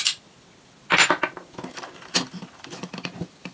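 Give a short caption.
Irregular small clicks, taps and scrapes of hand disassembly of a twin-bell alarm clock: small metal nuts and parts handled and set down and needle-nose pliers working on the bell mounts.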